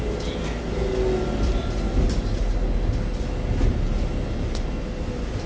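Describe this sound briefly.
Cabin noise of a ST Linkker LM312 electric bus on the move.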